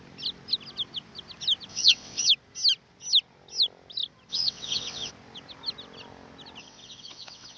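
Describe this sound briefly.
Young chicks peeping: many short, high, falling cheeps in quick runs.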